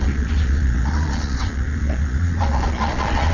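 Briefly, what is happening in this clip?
Graphite pencil scratching on paper in quick, short strokes.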